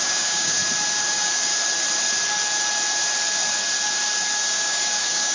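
NeoP4 desktop CNC mill's spindle running at high speed, a fine pointed bit cutting into a small aluminium part: a steady high-pitched whine over an even hiss.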